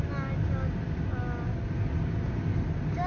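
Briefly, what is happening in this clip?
Steady low road and engine rumble inside the cabin of a moving car, under a child's high-pitched talking.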